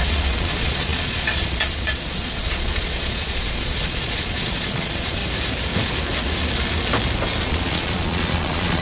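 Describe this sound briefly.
Sausage slices, bean sprouts and eggs frying on a hot flat griddle.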